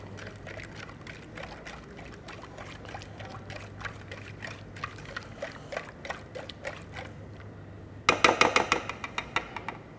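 Metal slotted spoon stirring a liquid salad dressing in a ceramic bowl: light clinks and liquid swishes, with a louder run of quick clinks about eight seconds in.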